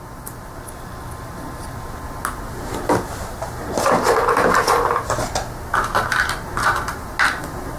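Small cardboard wargame counters clicking and rustling as they are handled and set down on the mounted map board. A run of light, irregular taps starts about two and a half seconds in, after a near-quiet start.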